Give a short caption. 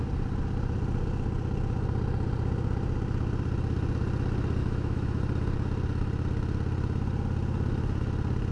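1988 Harley-Davidson Heritage Softail's Evolution V-twin engine running steadily at cruising speed with a sidecar attached; the engine pitch holds even.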